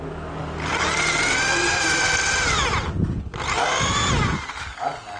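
Electric hand drill with a twist bit boring out a stripped bolt thread in a cast metal motorcycle part, enlarging the hole for re-tapping. About half a second in, it runs with a steady whine for roughly two seconds, then winds down. A second, shorter run follows and also falls away.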